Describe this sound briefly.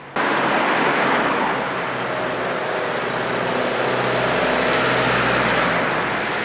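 Street traffic noise.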